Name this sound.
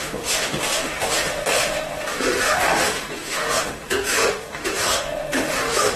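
wok stirring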